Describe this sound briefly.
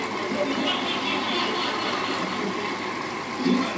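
Steady bubbling and trickling water from an air-driven box filter in a small aquarium.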